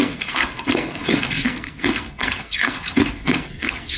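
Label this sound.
ice chewing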